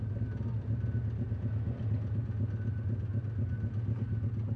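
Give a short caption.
Land Rover Defender 90's engine running at low, steady revs as the 4x4 crawls over a rough off-road trial course.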